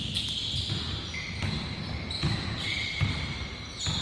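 Basketball bouncing on a hardwood gym floor as players run, with sneakers squeaking on the boards in several short high squeals.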